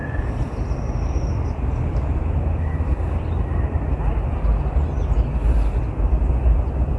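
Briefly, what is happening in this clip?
Outdoor background noise: a steady low rumble with a few short, faint bird chirps scattered through it.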